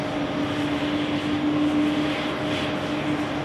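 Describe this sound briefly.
Boeing 787 jet engines on the runway.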